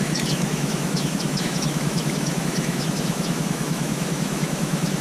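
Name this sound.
bird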